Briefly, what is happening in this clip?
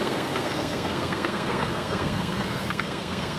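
Geared steam locomotives working along the track, a continuous rumble of exhaust with steam hiss.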